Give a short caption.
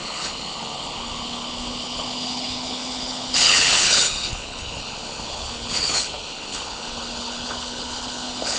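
DLE 20 single-cylinder two-stroke petrol engine of a radio-controlled aerobatic plane flying past: a loud buzzing drone that drops in pitch as it passes.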